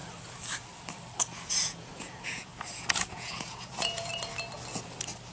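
Soft clicks, clinks and rustles of a baby play gym's hanging plastic toys and rings being handled, with a brief faint steady tone a little past three and a half seconds in.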